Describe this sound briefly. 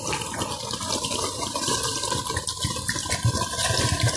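Water poured in a steady stream from a plastic bottle into an aluminium pot of chopped bamboo shoots, faintly splashing onto the pieces.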